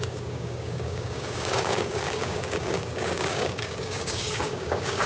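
Room tone in a lecture room: a steady low hum and background noise, with soft rustling and handling noises about one and a half seconds in and again near the end.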